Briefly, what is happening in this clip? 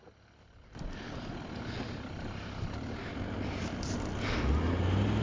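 Toyota LandCruiser 200 series V8 engine pulling under load as the four-wheel drive climbs a steep rutted dirt track.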